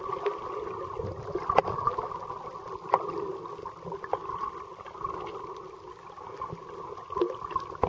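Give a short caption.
Muffled underwater noise picked up by a submerged camera: a steady water rumble with scattered clicks and knocks.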